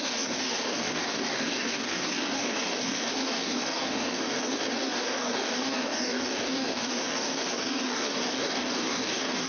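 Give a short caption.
BNSF diesel freight locomotive approaching and growing steadily louder.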